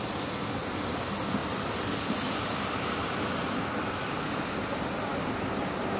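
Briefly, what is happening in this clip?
Steady running noise of a steam passenger train moving along the line, heard from a carriage window.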